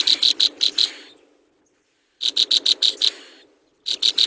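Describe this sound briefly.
Nestling birds begging in the nest.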